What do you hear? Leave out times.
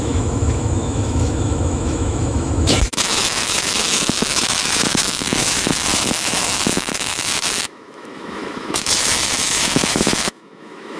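Arc welding a caster bracket to a steel cabinet frame.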